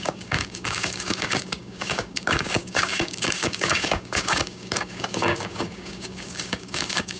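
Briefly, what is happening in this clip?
Large oracle card deck being shuffled by hand: cards sliding and flicking against each other in an irregular run of soft clicks and rustles.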